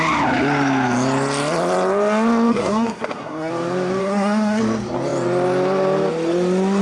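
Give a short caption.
Rally car engine driven hard.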